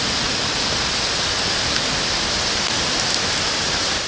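Wood campfire burning under a wire grill with a steady hiss, and one sharp click about three seconds in.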